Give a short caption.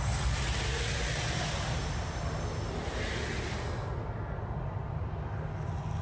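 Mirage volcano show's eruption effects.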